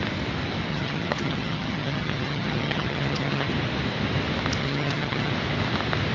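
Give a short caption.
Approaching storm: a steady rushing of wind and rain in bare woodland, dotted with scattered sharp ticks of raindrops.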